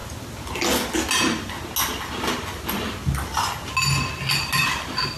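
A spoon clinking and scraping against a cereal bowl in a few short, scattered clicks, with crunchy cereal being chewed in between.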